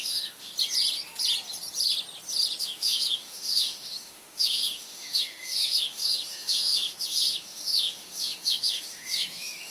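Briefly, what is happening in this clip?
A dense chorus of small birds chirping rapidly.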